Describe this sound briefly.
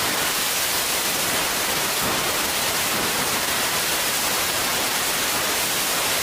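Loud, steady static like white noise, even throughout and strongest in the high frequencies; no tune or voice comes through.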